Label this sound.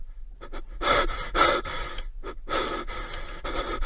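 panting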